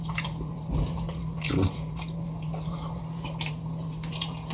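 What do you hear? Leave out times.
A person chewing and biting food close to the microphone: scattered soft, wet mouth clicks and crunches, over a steady low hum.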